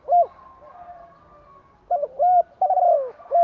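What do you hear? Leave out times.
Female spotted dove cooing.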